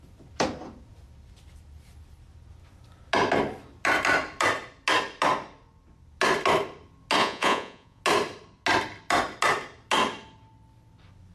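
A hammer tapping the aluminium case half of a Nissan RE0F09B (JF010E) CVT down onto the transmission case to seat it: one knock, then about fifteen sharp taps in quick runs, the last one leaving a faint metallic ring.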